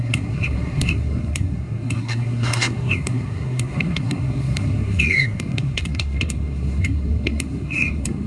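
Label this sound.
parakeet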